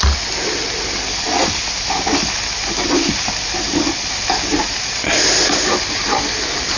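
Crêpe batter sizzling faintly in a frying pan on low heat, with a few brief scrapes and taps of a utensil against the pan.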